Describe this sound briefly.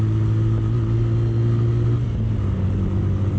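Romet K125's 125cc single-cylinder four-stroke engine running under way on a dirt road.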